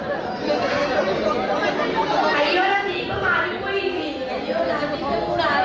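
A group of people talking at once: overlapping chatter of several voices.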